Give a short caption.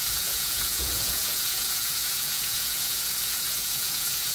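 A whole squirrel frying in hot olive oil in a cast iron skillet: a steady sizzling hiss with a few sharp pops.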